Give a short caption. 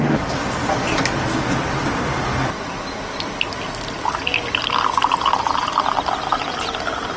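Turkish tea poured from a copper teapot into a tulip-shaped glass.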